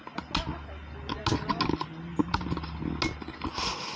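Sharp knocks and clicks, about five of them at uneven intervals, each short and sudden.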